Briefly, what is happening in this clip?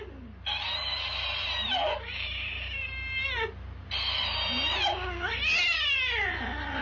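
A tabby cat meowing and yowling in a series of long, drawn-out calls, one after another, at a talking-hamster toy. The toy plays the calls back in a higher, sped-up voice.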